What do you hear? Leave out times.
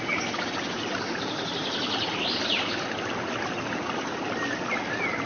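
Steady rushing sound of a flowing stream.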